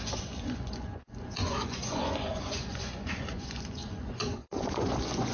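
Metal ladle stirring shrimp broth in a cooking pot, over a low, steady background noise, with two sharp clicks of the ladle against the pot, one under one and a half seconds in and one about four seconds in. The sound drops out briefly twice.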